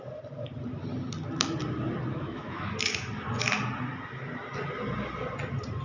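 A child biting and chewing a crisp snack, with several sharp, separate crunches.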